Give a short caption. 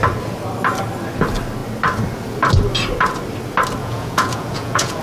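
Footsteps climbing metal stairs.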